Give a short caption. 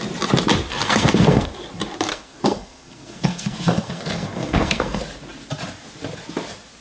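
Cardboard shipping case being cut and opened.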